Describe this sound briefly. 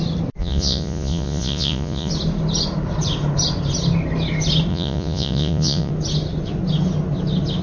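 Small birds chirping in a quick, repeated series throughout.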